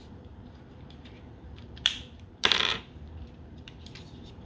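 Hard plastic parts of a Transformers action figure clicking and rattling as they are unplugged by hand: a sharp click about two seconds in, a short louder rattle just after, and another click at the end.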